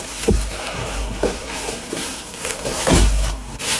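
A door and its knob being handled while a plastic trash bag rustles, with a few knocks and a heavier thump about three seconds in.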